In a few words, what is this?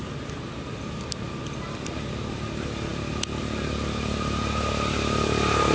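vehicle engine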